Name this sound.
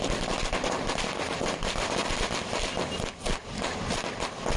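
firecracker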